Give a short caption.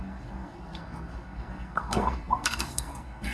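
Crunching bites into frozen passion-fruit ice.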